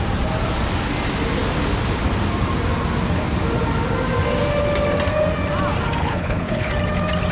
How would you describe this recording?
This is a 24h soundscape in front of the shopping mall Mercado in Ottensen that has changed the face of this quartier profoundly